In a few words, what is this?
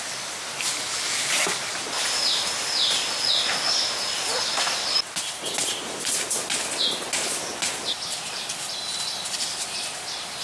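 birds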